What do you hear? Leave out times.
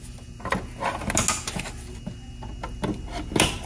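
Plastic multi-pin wire-harness plugs being handled and pushed into the sockets of a replacement Crown boiler control board: scattered clicks and knocks.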